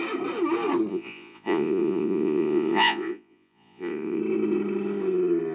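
A puppy growling in three long, drawn-out stretches, with a short bark about three seconds in.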